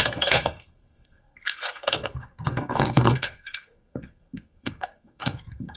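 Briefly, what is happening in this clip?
A chainsaw's plastic starter cover being fitted back onto the saw and screwed down with a T-handle hex key.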